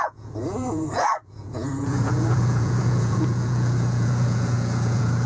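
Small terrier barking sharply a few times in a pickup cab. From about one and a half seconds in, an engine idles steadily in its place.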